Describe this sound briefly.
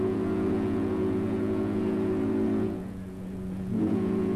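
Ship's horn of the cruise ship MS Homeric sounding two long blasts, each a chord of several low tones held together.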